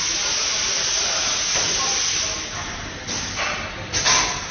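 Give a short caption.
Pneumatic air on an automated LED aging test conveyor line.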